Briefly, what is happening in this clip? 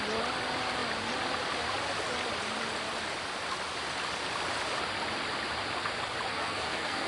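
A steady rushing noise.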